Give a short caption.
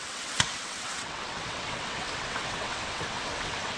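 Steady rushing water.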